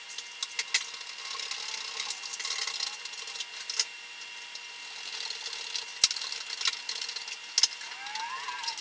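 Scattered clicks, taps and knocks of a screwdriver, screws and small plastic and foam parts being handled on a wooden table, over a faint steady high whine. One sharper knock stands out near the middle.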